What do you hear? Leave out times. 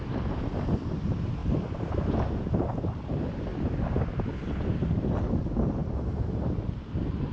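Wind buffeting a GoPro's microphone on a city street, with road traffic going by.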